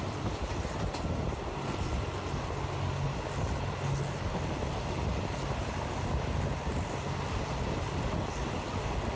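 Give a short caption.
Passenger carriage of a moving train running along the line.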